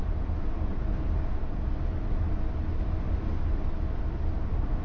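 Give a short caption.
MAN Lion's Coach diesel coach driving at a steady speed: a constant low rumble of engine and road with a faint steady hum, unchanging throughout.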